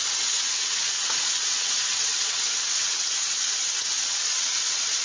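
Chopped onion and capsicum with soy sauce sizzling steadily in hot oil in an iron kadhai, giving off a continuous steamy hiss.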